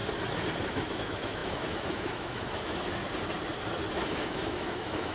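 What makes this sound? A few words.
train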